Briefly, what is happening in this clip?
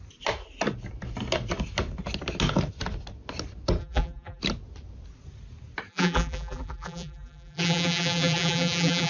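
Hard plastic building blocks and marble-run track pieces clicking and knocking as they are handled, fitted together and pressed onto a studded baseplate. The clicks come in irregular bunches.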